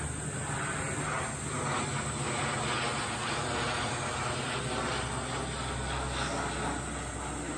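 Turboprop aircraft flying low overhead: a loud, steady propeller drone with deep humming tones, easing off slightly near the end as it passes.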